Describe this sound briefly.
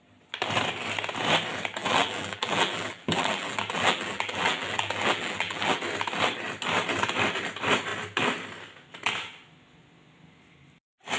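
Hand-pull mini vegetable chopper worked with quick repeated pulls of its cord: the spinning blades clatter and chop vegetables against the plastic bowl.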